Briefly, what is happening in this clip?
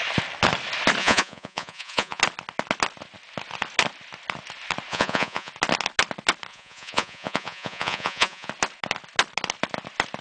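Many rifles firing along a firing line in a rapid-fire string.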